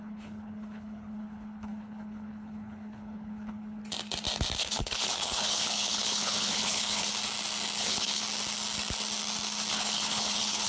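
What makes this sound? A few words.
welding arc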